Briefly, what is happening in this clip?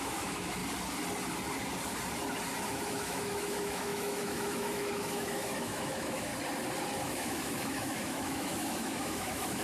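Touchless car wash's overhead air dryers blowing, really loud: a steady rush of air with a constant hum in it.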